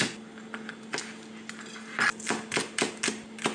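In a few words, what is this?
knife chopping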